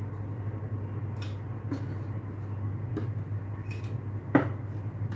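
Light clinks and knocks of a glass measuring cup against a glass flour jar and its lid as flour is scooped out, a few scattered strikes with the sharpest about three-quarters of the way through, over a steady low hum.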